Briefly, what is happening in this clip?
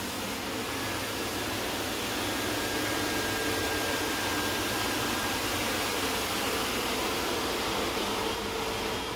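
Aluminum-plastic separation and recycling line running.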